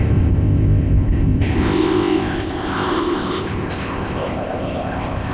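A car engine heard from inside another car, with a steady low rumble. About one and a half seconds in a rushing noise jumps up, and over the next two seconds the engine's pitch rises as it accelerates, then eases off.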